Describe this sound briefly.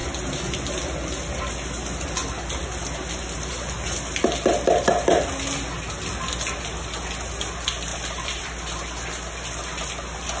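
Sweetened condensed milk pouring and dripping slowly from a carton into a steel saucepan, over a steady low hiss.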